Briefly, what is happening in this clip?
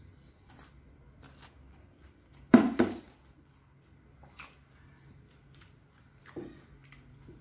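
Eating sounds from a person chewing a mouthful of rice and sambal: faint wet mouth clicks and smacks.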